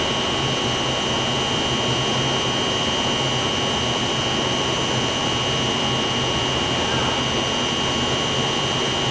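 Steady machinery noise: an even rushing hiss with a constant high-pitched whine, unchanging throughout.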